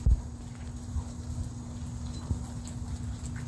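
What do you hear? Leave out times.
A steady low hum under faint rumbling, with scattered sharp knocks and clicks.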